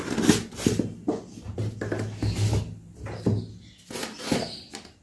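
Irregular rustling and light knocks of kitchen things being handled, several separate short sounds.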